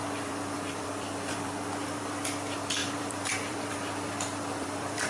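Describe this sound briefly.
Longans and their brittle shells being handled on a tiled floor, giving a scattering of small sharp clicks at irregular intervals.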